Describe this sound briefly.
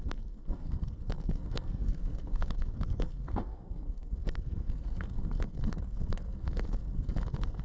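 Hardtail mountain bike rattling over a rough gravel trail, heard through a camera taped to its handlebars: a constant low rumble with many irregular sharp clicks and knocks as the bike and bars jolt.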